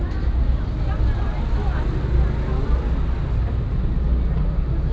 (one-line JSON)
{"title": "Sec., Wenhua Rd., Banqiao Dist., New Taipei City - Walking on the road", "date": "2015-07-29 15:27:00", "description": "Various shops, Footsteps and Traffic Sound", "latitude": "25.02", "longitude": "121.47", "altitude": "13", "timezone": "Asia/Taipei"}